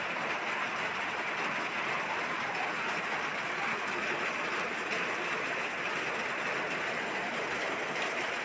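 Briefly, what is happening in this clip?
Heavy rain pouring down, a steady dense rush of noise with no letup.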